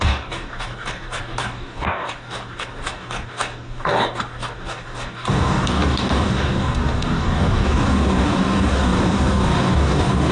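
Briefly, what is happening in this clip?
Chef's knife chopping garlic on a cutting board: single knocks and quick runs of chops.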